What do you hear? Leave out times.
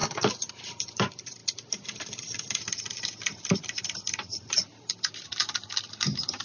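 Metal parts of an injection rifle being handled and fitted to its wooden stock: irregular clicks, clinks and light knocks.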